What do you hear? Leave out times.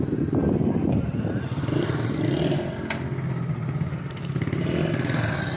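Small motorcycle engine running steadily at low revs.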